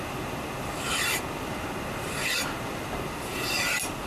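Light strokes of a Hatsukokoro 210 mm gyuto blade drawn edge-trailing across the suede side of a leather strop, about four short hissing swipes, stropping the tip section to clean off the burr. A sharp click follows the last stroke near the end.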